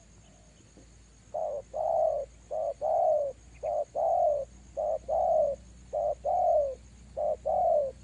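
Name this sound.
dove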